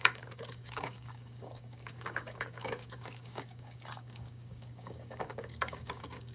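A Labrador retriever–German shorthaired pointer mix dog eating dry kibble from a plastic bowl: a run of faint, irregular crunches and clicks, over a steady low hum.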